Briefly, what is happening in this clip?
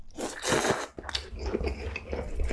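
Close-miked eating sounds.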